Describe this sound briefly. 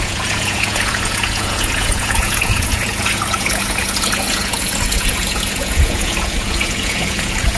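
Water trickling and running steadily down a small rock-lined garden stream into a pond, with a faint low hum underneath.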